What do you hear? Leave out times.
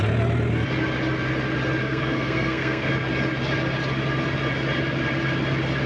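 Sonalika tractor's diesel engine running under way, heard from the driver's seat.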